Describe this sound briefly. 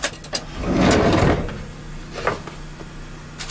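Kitchen handling sounds: scattered clicks and knocks of a skillet and cookware being moved, with longer rustles.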